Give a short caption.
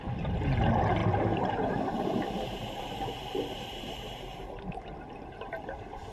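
Underwater scuba breathing.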